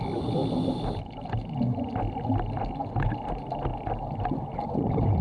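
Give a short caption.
Scuba diver breathing through a regulator underwater.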